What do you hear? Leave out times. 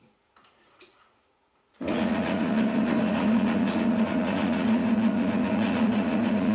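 A few light knocks and rattles.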